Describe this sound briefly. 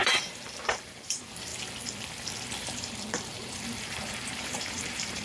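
Food frying in a pan with a steady sizzle, broken by several sharp clicks and knocks of spice jars being picked up and set down on a stone countertop.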